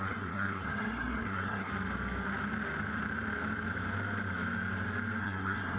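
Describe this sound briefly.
DJI Phantom quadcopter's electric motors and propellers running in flight, heard close up from the camera it carries. It is a steady whine of several tones that waver slightly in pitch as the drone adjusts its motors.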